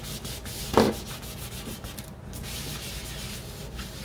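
A cloth pad rubbed back and forth over paper-covered cardboard, working sprayed ink into the collage with a steady dry scrubbing. A brief louder sound comes about a second in.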